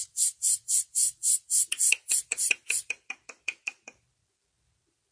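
Sugar glider joey crabbing: a run of raspy, hissing pulses about three or four a second, turning squeakier about one and a half seconds in and stopping a little after three and a half seconds in.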